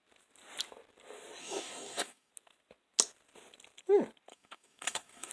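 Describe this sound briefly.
Crisp crust of a baked Red Baron Supreme pizza crunching and tearing as slices are cut and pulled apart on its cardboard.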